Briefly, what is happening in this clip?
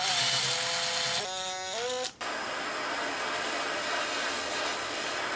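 Light metal clinks of bolts and gear parts being handled.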